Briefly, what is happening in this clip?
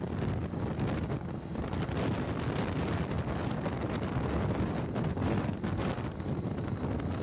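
Wind buffeting the microphone of a camera on a moving motorcycle: a steady, loud rush of air, with the running noise of the motorcycles mixed in beneath it.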